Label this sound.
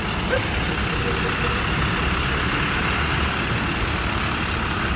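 truck engine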